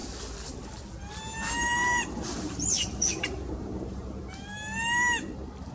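Baby macaque crying: two drawn-out calls that rise in pitch and then level off, about three seconds apart. A brief, very high chirp sounds between them.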